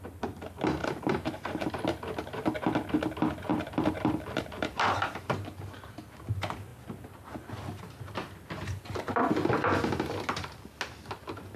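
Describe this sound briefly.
Hands and a screwdriver working a rubber hose back onto its connector on a washing machine's plastic drum housing: irregular clicks, taps and rubbing of plastic and rubber.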